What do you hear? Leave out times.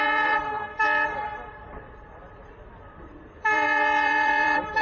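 WDM-3A diesel locomotive's horn sounding a series of blasts from the head of the train.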